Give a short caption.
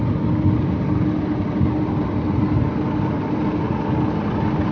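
Road traffic: engines of slow-moving vehicles running steadily.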